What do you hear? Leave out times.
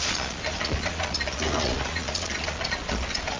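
Several mechanical clocks ticking faintly at once, their ticks overlapping in an uneven patter, from a wall of cuckoo, kitchen and regulator-style clocks.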